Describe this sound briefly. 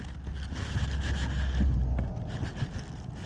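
Long grass brushing and rustling against the microphone.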